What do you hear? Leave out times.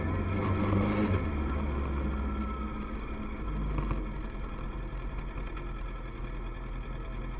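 Kawasaki ER-6f's 649 cc parallel-twin engine running while the motorcycle is ridden, at fairly steady revs.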